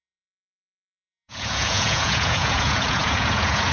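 Silence, then about a second in, fish frying in a pot of hot oil on an outdoor propane fryer cuts in abruptly: a steady sizzling hiss with a low rumble underneath.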